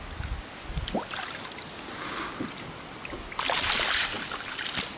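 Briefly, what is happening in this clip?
A pollock being netted beside a kayak: a few small knocks and faint water movement.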